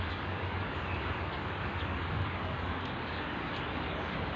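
Steady outdoor background noise with a constant low hum underneath.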